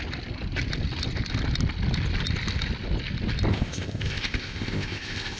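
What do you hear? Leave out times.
Wind buffeting the microphone of a mountain bike descending a rocky trail, with the tyres crunching over stones and gravel and the bike rattling and clicking irregularly over the bumps.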